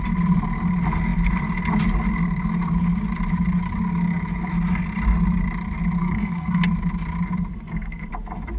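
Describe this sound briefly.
Sailing yacht underway: steady rumble of water and wind against the hull and camera.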